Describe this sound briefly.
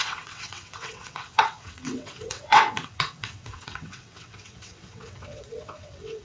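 Shaving brush whisking soap lather in a lathering bowl.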